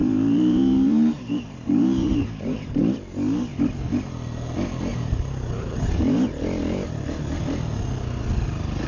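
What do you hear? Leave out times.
Dirt bike engine under hard riding, its pitch climbing and falling as the throttle is opened and rolled off through the gears: several long pulls.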